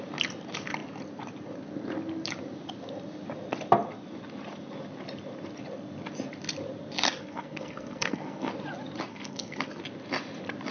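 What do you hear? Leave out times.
Close-miked eating sounds of two people biting and chewing flaky laccha paratha and chicken curry by hand. Irregular small smacks and crunches.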